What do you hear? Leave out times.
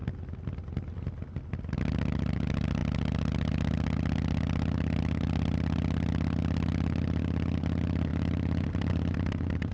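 Harley-Davidson Forty-Eight's air-cooled 1200 cc V-twin running through loud Vance & Hines exhausts.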